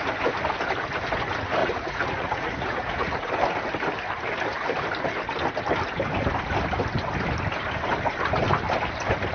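Water chuckling and splashing along the bow of a small wooden sailing dinghy under way. Low wind rumble on the microphone builds in the second half.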